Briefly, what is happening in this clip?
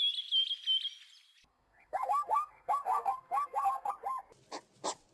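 Animal sounds in succession. First come short, sharp bark-like calls, mostly in pairs.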